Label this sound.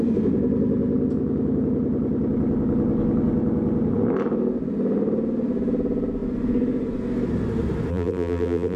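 car engine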